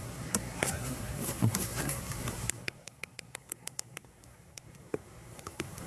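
Bicycle ridden with its camera mounted on the frame, giving wind and tyre rumble with occasional knocks. About two and a half seconds in there is a short run of quick, even ticks, the rear hub's freewheel clicking as the rider coasts.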